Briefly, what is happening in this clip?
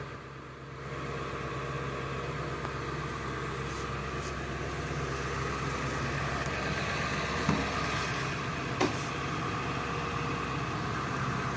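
Steady mechanical hum of a running machine.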